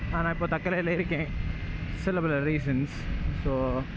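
A man talking in bursts while riding a motorcycle, over a steady rush of wind and the low drone of the bike's engine.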